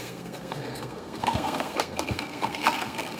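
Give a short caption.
Close-up eating and food-handling noises.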